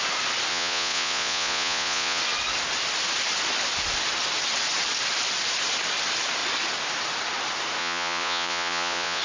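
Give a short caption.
Wind blowing through trees and native bush, the leaves rustling in a steady breeze that swells and eases a little, with a few faint short ticks.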